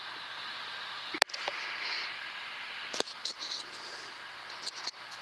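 Air rifle shots over a steady hiss: a sharp crack about a second in, a second one nearly two seconds later, then a few lighter clicks.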